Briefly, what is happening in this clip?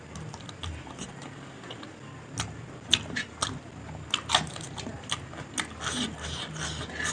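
Close-up chewing of a mouthful of rice and pork: irregular soft crunches and wet mouth clicks, scattered unevenly, some sharper than others.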